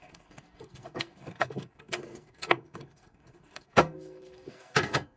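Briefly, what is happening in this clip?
Hand screwdriver work on small machine screws in a metal panel frame: irregular clicks, scrapes and metallic clinks as screws are turned out and small steel parts are set down.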